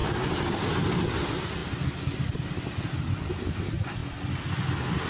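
Wind buffeting the microphone: a steady, rumbling noise that rises and falls a little, with ocean surf washing behind it.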